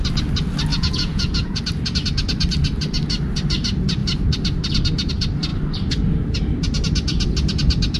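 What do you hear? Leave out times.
Tabby cat purring steadily while being stroked, with a few brief knocks of handling close to the microphone.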